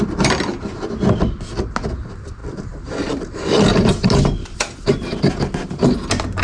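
A reproduction tachometer's metal-and-plastic case being pushed, twisted and rubbed into a plastic instrument cluster housing, giving irregular scrapes and knocks, loudest about four seconds in. It is a tight fit: the gauge does not seat cleanly.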